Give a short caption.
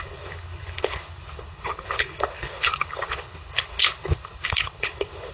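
Close-up mouth sounds of a boy chewing bubble gum: soft, wet smacking clicks, scattered and irregular.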